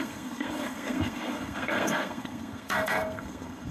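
A metal spoon scraping and knocking against a large steel cooking pot as a thick chicken and chickpea curry is stirred. It clanks twice about three seconds in, ringing briefly, over the steady bubbling of the simmering curry.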